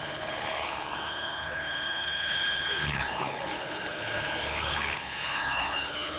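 Small propeller-driven aircraft's engine whining as it flies aerobatics overhead, its pitch dropping sharply as it passes about three seconds in and again near six seconds. A brief knock just before the end.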